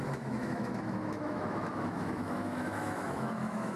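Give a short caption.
Engines of several demo-class race cars and pickup trucks running laps together on an oval track, a steady loud mix of engines under throttle.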